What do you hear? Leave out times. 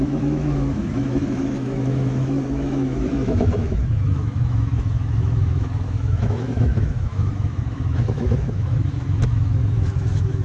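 ATV engine running at low speed as the machine is ridden over snow.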